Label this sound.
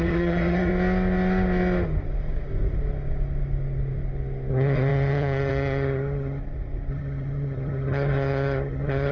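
car engine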